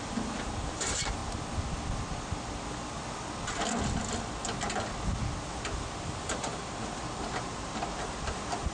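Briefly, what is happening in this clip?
Screws being turned into a stainless steel sheet-metal enclosure with a hand driver: scattered sharp metal clicks and light scrapes. A steady mechanical hum runs underneath.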